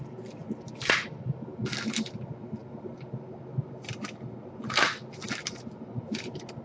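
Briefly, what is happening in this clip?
Plastic zip-lock bags of replacement DC power jack cables crinkling and rustling as they are rummaged through, with irregular sharp clicks and knocks from parts being handled.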